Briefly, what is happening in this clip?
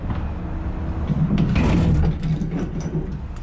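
Someone walking through a ship's steel watertight doorway, with clicks and handling noise over a low rumble.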